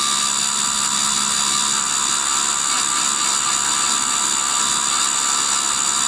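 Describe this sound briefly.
Reinforced abrasive cutoff wheel on a tool and cutter grinder grinding through a spinning high-speed steel tool blank held in the motorized work head, under slow feed: a steady grinding hiss over the even hum and whine of the wheel and work-head motors.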